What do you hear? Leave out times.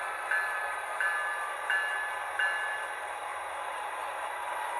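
Model diesel locomotives running on a layout: steady rolling and motor noise.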